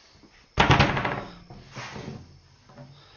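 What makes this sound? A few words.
plywood rubbing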